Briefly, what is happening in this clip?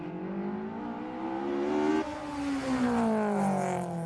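A vehicle engine revving as it comes closer and passes, its pitch climbing.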